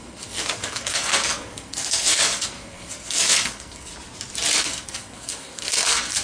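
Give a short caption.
Pages of a Bible being leafed through by hand.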